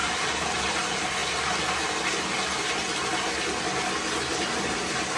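Water from a wall tap pouring steadily into a plastic basin already partly filled, splashing into the water as the basin fills.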